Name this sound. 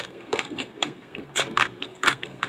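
rice chewing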